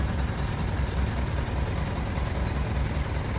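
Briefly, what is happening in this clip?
Engine of a caged safari vehicle running steadily, a low even rumble.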